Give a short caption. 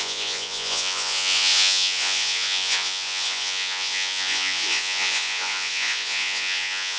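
Hot oil sizzling and crackling as food deep-fries in a pan.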